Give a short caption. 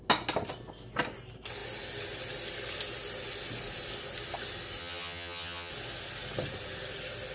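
A few knocks.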